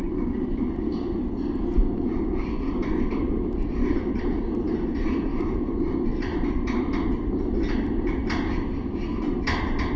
Wyspa Sobieszewska, Gdańsk, Poland - Wind harp
Harfa wiatrowa. Mikrofony kontaktowe umieszczone na ogrodzeniu wydmy od strony plaży.
Wind harp. Contact mics mounted on the fance.
Warsztaty Ucho w Wodzie, Wyspa Skarbów GAK